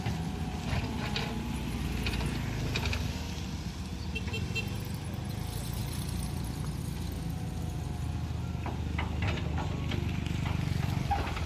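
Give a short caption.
Engines running steadily at a road-building site: a tracked excavator's diesel and motorcycles passing close by, with scattered clanks and knocks.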